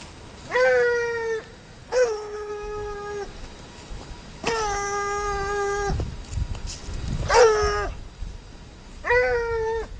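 Ariégeois scent hounds baying on a hare's trail: five long, drawn-out bays a second or two apart, with slightly different pitches suggesting more than one hound.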